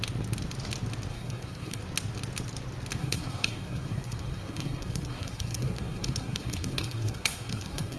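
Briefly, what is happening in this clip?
Wood logs burning in an open fireplace.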